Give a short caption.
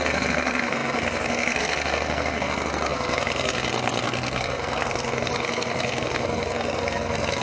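Engine of a 1954 American LaFrance O-11A crash truck running as the truck drives off.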